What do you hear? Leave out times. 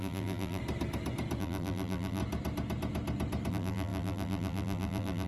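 Caterpillar HEUI injector firing on a test bench: a rapid, even clicking that keeps going without a break, over the steady hum of the bench's motor and pump.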